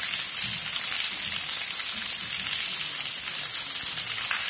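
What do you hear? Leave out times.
Water dripping from a cave roof onto wet rock: many drops falling at once make a steady, dense patter like rain.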